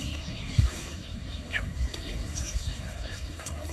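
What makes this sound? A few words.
pouring liquid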